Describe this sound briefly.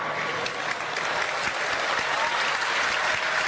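Audience applauding steadily, a dense continuous clapping.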